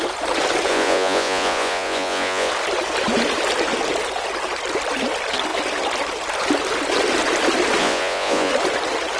river Drava, Loka - legs and river